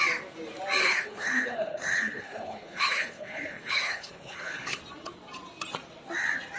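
Crows cawing repeatedly, short calls about one a second, with a brief pause about four and a half seconds in.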